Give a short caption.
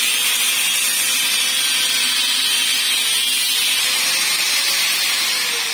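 Handheld angle grinder grinding metal: a loud, steady grinding hiss over the motor's whine, whose pitch wavers as it works.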